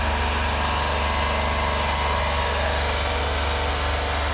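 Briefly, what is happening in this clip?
Honda Acty HA4 kei truck's small three-cylinder engine idling steadily, with a few low knocks and rumbles of handling on the microphone.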